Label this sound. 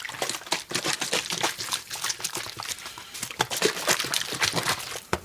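bottle shaking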